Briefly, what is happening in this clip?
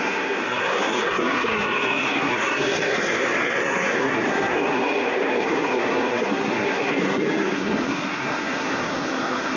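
Oxy-acetylene torch flame burning steadily against galvanized steel, a continuous loud hiss with several steady tones running through it, as it melts off the zinc coating.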